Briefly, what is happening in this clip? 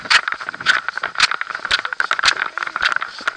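A horse moving at pace, heard through an action camera strapped to its girth. The camera and its mount knock and rub against the girth.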